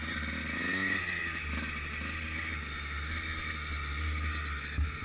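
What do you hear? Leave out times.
Motocross dirt bike engine revving up and down as it is ridden.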